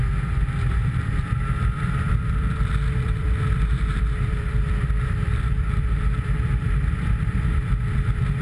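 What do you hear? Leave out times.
Snowmobile engine running at speed, its pitch drifting slowly up and down as the throttle and speed change, with wind rushing over the microphone.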